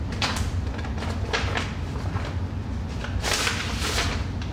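Paper rustling in short bursts as a manila envelope is handled on a wooden table and photos are pulled out of it, loudest near the end, over a steady low rumble.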